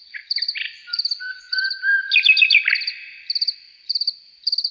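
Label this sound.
birds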